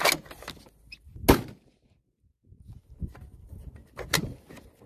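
A few sharp clacks and knocks from a 6mm ARC bolt-action precision rifle being handled at the shooting bench, the loudest about one and a half seconds in and another near the end.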